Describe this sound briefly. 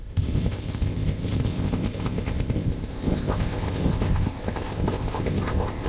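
Mountain bike riding down a rocky dirt trail: tyres crunching over stones and dry leaves, with the bike rattling over the bumps and wind buffeting the microphone.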